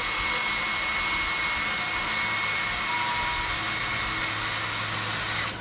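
Small handheld rotary grinder running at high speed against a wheel hub face, polishing off rust so the brake disc will sit flat: a steady high-pitched whine with hiss that cuts off suddenly near the end.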